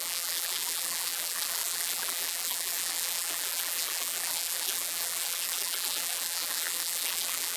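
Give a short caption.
Steady rain falling on a concrete slab and into standing puddles.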